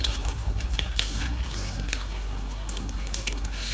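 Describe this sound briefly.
Close-up chewing and crunching of dahi puri (golgappe, crisp puri shells filled with yogurt) by two people eating.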